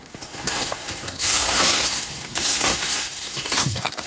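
Plastic bags and packaging rustling and crinkling in irregular bursts as rubbish is rummaged through by hand.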